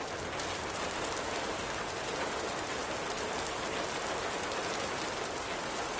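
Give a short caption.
Steady gentle rain falling, an even hiss with faint small ticks scattered throughout.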